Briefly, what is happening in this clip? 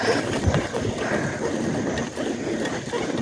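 Bicycle rolling along a paved path on nearly flat tyres: an uneven rumble and rattle from the wheels and frame, with wind buffeting the microphone.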